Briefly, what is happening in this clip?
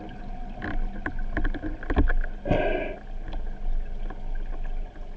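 Underwater recording along a speargun.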